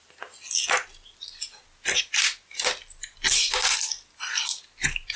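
Clear slime being folded and stretched by hand, giving an irregular run of clicks and crackles.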